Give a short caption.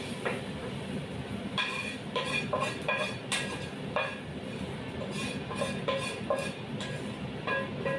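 Wooden spatula knocking and scraping sautéed chicken out of a metal frying pan into a soup pot.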